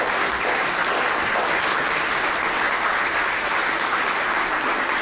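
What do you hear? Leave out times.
Church congregation applauding steadily.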